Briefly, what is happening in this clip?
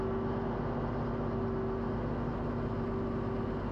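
Truck engine running steadily while driving, a continuous drone with small shifts in pitch.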